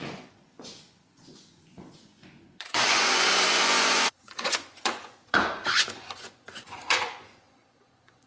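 Ninja Professional 1500-watt countertop blender running in one short burst of about a second and a half that cuts off suddenly. Short knocks and clatter of the blending cup being handled come before and after it.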